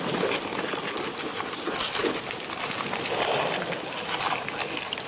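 Light rustling and pattering of long-tailed macaques moving over leaf-strewn ground, with one sharp click about one and a half seconds in.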